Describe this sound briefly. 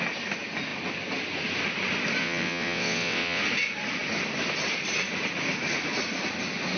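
Freight train cars rolling past at close range, their wheels clattering over the rail joints with scattered sharp knocks.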